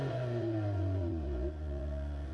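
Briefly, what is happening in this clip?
2024 Hyundai Sonata N Line's 2.5-litre turbocharged four-cylinder heard at its dual exhaust tips, revved while standing.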